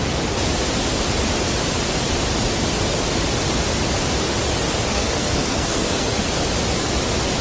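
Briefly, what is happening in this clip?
Steady, even hiss with no distinct knock, call or howl in it.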